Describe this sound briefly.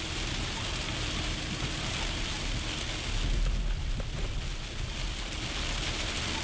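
Heavy rain on the windshield and roof heard from inside a moving car, a steady hiss over a constant low road and engine rumble.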